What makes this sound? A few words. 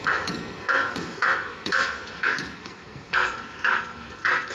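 footsteps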